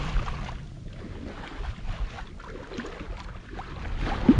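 Wind on the microphone and water washing along a sailboat's hull under sail, rising and falling unevenly, with a brief low tone near the end.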